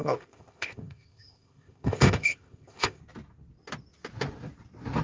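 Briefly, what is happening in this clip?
Irregular clunks and knocks from handling a transom-mount electric trolling motor and its mounting bracket while it is being lowered toward the water.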